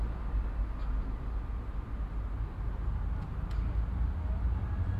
Quiet Sunday around noon at the town hall square with 2 PM chimes of the town hall clock. A few people around talking, a little traffic in a distance some gulls. Sony PCM-A10 recorder with Soundman OKM II Klassik microphone and furry windjammer.
Schleswig-Holstein, Deutschland, 30 May 2021